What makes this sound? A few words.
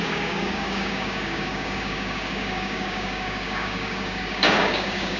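reversing alarm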